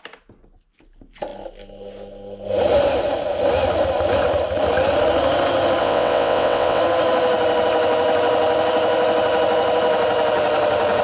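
Power drill boring through a flat aluminium bar with a twist bit. The motor spins up about one and a half to two and a half seconds in, then runs steadily under load with a steady whine.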